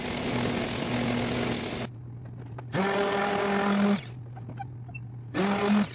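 DeWalt random orbital sander running in short spells: a loud whirr and whine that stops and starts again about three times. A steady low hum continues in the pauses.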